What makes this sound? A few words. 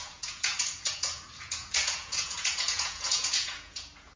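dog bowl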